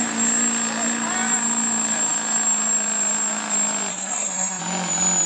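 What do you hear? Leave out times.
Turbocharged diesel engine of a Ford Super Duty 4x4 pickup running hard under load as it pulls a weight-transfer sled, with a steady high turbo whistle over the engine note.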